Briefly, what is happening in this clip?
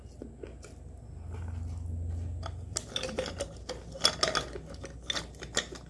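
A person biting and crunching hard, brittle white sticks close to the microphone: sharp snaps as pieces break off.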